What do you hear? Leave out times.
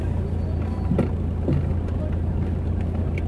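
Busy city street ambience: car traffic and the scattered voices of passers-by over a steady low rumble.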